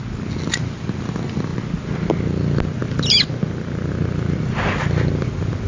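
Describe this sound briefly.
A tabby cat purring steadily right at the microphone, with sharp clicks and knocks as it rubs against the camera.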